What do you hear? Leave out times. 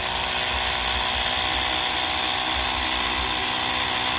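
Mini 12-volt electric tyre inflator (cigarette-lighter-plug air compressor) running steadily with a buzzing mechanical hum as it pumps up a motorcycle tyre.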